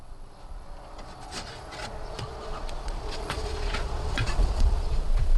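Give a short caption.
Hammer driving nails into wood: scattered knocks.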